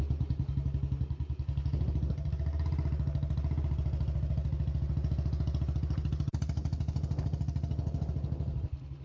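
Motorcycle engine running steadily while riding, with a fast, even beat of firing pulses.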